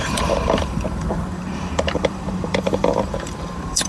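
A person quietly sipping a fountain drink through a straw, with small wet clicks and swallows, then a breathy exhale near the end.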